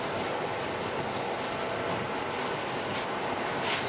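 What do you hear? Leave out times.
EP2D electric train running at speed, heard from inside the carriage: a steady rumble and rush of the wheels on the rails, with a few sharp clicks from the wheels over the track.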